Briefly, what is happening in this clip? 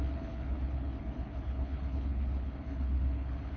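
Norfolk Southern SD40E helper locomotives on the rear of a coal train passing and pulling away.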